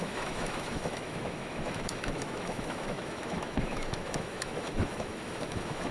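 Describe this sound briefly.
Rain spattering steadily.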